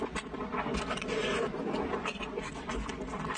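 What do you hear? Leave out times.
Close-up eating sounds: wet chewing and mouth smacks of someone eating braised pork intestine rice, with a metal spoon scraping and clinking against a ceramic bowl as it scoops food.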